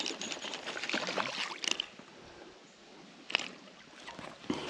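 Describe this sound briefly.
Shallow creek water sloshing and splashing around a wading angler, with a few sharp knocks.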